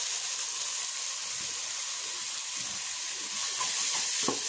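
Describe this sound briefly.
Scrambled eggs with diced tomato and onion frying in an aluminium pot with a steady sizzle.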